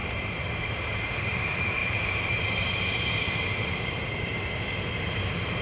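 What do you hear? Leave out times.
F-15E Strike Eagle's twin turbofan engines running at taxi power.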